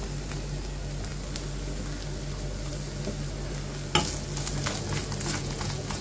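Thin slices of beef sizzling steadily in a hot pan. About two-thirds of the way in, a metal fork starts clicking and scraping against the pan as the strips are moved.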